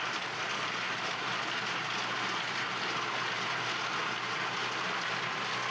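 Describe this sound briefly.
Renault 80-14 tractor pulling a New Holland 285 small square baler: the tractor's diesel engine running steadily under load while the baler's pickup and plunger clatter on without a break.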